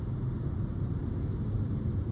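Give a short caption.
Steady low rumble of road and tyre noise heard inside a car's cabin while driving on a highway.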